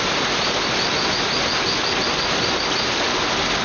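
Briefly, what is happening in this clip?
Artificial rain from a perforated bamboo pipe: a curtain of water drops falling onto rocks and shallow stream water, a steady splashing hiss.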